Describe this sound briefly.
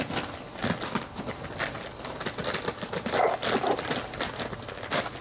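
A Chihuahua puppy's paws scampering and scrabbling on a fabric blanket: irregular soft taps and scratchy rustles.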